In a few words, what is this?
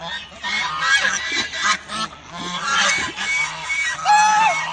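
goose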